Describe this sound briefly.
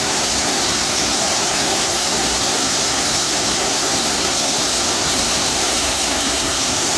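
The Pliva waterfall, a 22-metre fall into a pool, rushing steadily with an even hiss of falling water.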